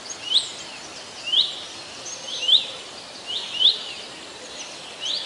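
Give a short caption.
Birds chirping.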